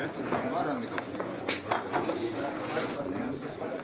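Men's voices talking over one another in a gathering, with a few short clicks or knocks in the middle.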